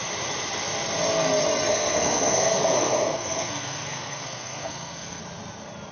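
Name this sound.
chop saw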